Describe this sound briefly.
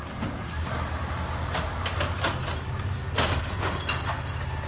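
Compressed-natural-gas Peterbilt 320 side-loader garbage truck running as it moves along the curb and pulls up: a steady low engine drone with scattered metallic clunks and air-brake hiss.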